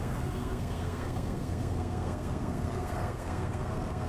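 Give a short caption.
Motorcycle engine running steadily while riding, heard from on the bike.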